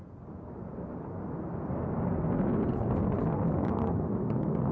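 Blue Origin New Shepard rocket's BE-3 liquid-hydrogen engine during ascent: a deep, even rumble that grows steadily louder, with sharp crackling pops joining in about halfway through.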